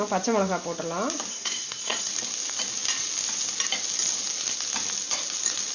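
Chopped shallots sizzling as they fry in oil in a pressure cooker, stirred with a slotted steel spatula that scrapes and clicks against the metal pan.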